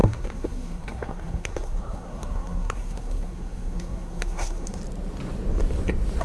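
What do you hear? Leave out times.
Close-miked chewing and biting of poutine (fries, cheese curds and gravy), with many short irregular mouth clicks.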